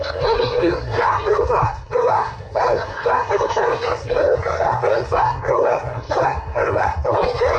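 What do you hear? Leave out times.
A young child's high voice chattering and squealing almost without pause, over a steady low rumble.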